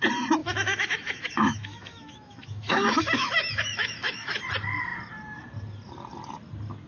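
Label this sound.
goat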